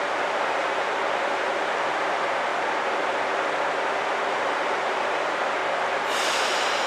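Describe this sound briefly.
KiHa 85 series diesel railcar idling at the platform, its diesel engines giving a steady rumbling hum.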